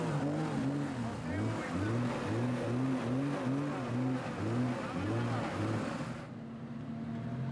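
Jeep Cherokee XJ engine revving hard while a mud tyre spins in loose dirt, throwing it against the wheel arch. The engine's pitch surges up and down about twice a second as the tyre slips and bites, the sign of a vehicle stuck and trying to climb out. About six seconds in, the spraying noise stops and the engine settles to a steadier lower note.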